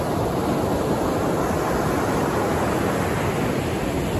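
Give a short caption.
Ocean surf breaking and washing up a sandy beach.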